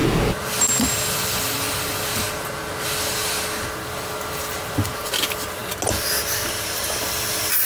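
Hot-air rework station blowing on a circuit board, a faint steady hiss that stops about half a second in. Then a few light clicks and taps, the sharpest one near the end.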